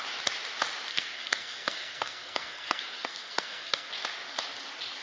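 Audience applauding, with one clapper near the microphone standing out at about three claps a second. The applause fades away near the end.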